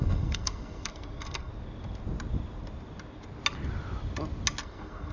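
Irregular metal clicks and taps of a 13 mm spanner working a serrated steel flange nut on a dirt bike's bash-plate bracket, about half a dozen over a few seconds, with low wind rumble on the microphone.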